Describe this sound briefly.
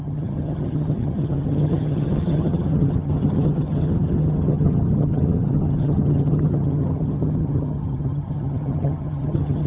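Wind rushing over the microphone of a camera on a road bike descending at speed.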